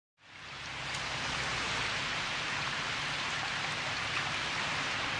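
Steady rain falling, an even hiss that fades in over the first second.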